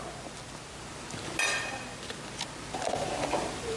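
A table knife clinking once against crockery with a short ring about one and a half seconds in, followed by a few fainter clicks and taps, as a sandwich is being made.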